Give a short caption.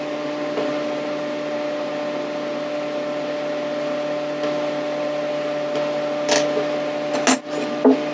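Steady low hum.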